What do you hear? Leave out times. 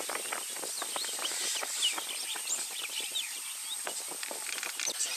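Outdoor bush ambience: faint bird calls, scattered crackles and rustles, and a steady high hiss.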